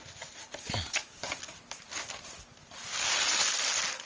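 Paper packaging being handled: scattered rustles and light taps, with a longer, louder paper rustle about three seconds in.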